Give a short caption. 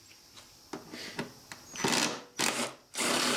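Cordless drill with a 10 mm socket spinning bolts out of a Subaru EJ25D engine's timing-belt cover in short trigger bursts.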